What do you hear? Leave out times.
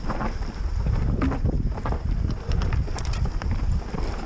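Wind buffeting a helmet camera's microphone over the rumble of an Orbea Rallon mountain bike's tyres on a dirt trail at speed, with scattered clicks and rattles as the bike runs over stones and roots.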